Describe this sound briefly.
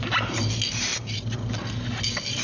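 Aerosol can of underbody wax sprayed in repeated short hissing bursts, some with a squeaky tone, over a steady low hum. The wax is going onto the suspension as rust protection.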